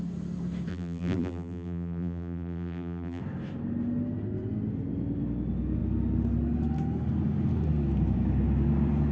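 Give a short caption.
Inside a LiAZ 6213.65 articulated city bus under way: diesel engine and road noise.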